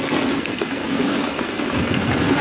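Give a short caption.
Mountain bike riding fast downhill on a dirt singletrack: tyre noise on the dirt, with frequent clicks and knocks from the bike over bumps, over a steady buzz.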